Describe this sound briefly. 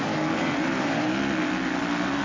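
Several enduro dirt bike engines revving hard, their pitch rising and falling as they fight for grip in deep mud.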